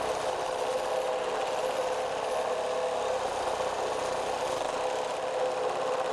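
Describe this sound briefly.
Metabo HPT CR18DAQ4 18V cordless one-handed reciprocating saw with a half-inch stroke and an aggressive blade cutting through a wooden board.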